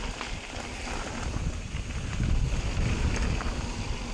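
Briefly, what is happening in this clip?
Wind buffeting the camera microphone over the crunch and rumble of tyres on a rough gravel trail, with rattles and knocks from a Cotic Flare mountain bike descending at speed.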